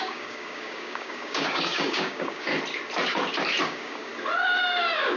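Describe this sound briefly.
Bathwater splashing in a run of quick strokes.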